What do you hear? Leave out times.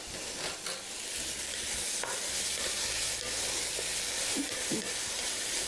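Paprika and goya (bitter melon) sizzling as they are stir-fried over high heat in a stainless steel pot, with a steady hiss and scattered sharp clicks as a wooden spatula stirs and knocks against the pot.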